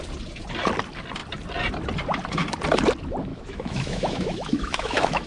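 Seawater sloshing and splashing around a small fishing boat and its open live well, with scattered sharp clicks and knocks.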